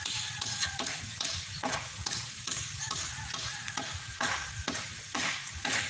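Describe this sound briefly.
Hammer striking a bamboo fence post where barbed wire is fastened.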